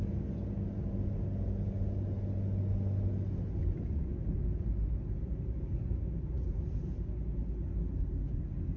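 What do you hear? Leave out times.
A car being driven along a city street.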